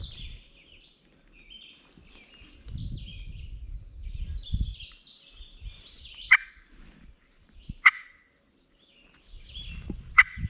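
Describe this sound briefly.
Pinhoti turkey pot call scratched with a striker, imitating a hen turkey to draw a gobbler. Scattered single clucks and short yelps come first.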